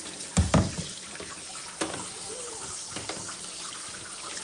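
Water from a handheld shower sprayer hissing steadily onto a wet puppy's coat and the bathtub. Two loud thumps come a little over half a second in, and a sharp click at about two seconds.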